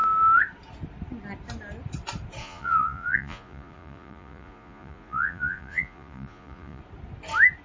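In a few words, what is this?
whistle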